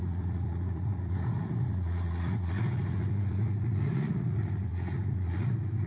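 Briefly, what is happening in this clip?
Small-block Chevy V8 in a lifted stepside Chevy mud truck running under steady throttle through a mud bog, with the revs dipping and rising a few times.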